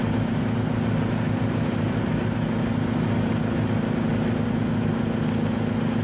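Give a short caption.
A boat's engine running with a steady drone at constant speed.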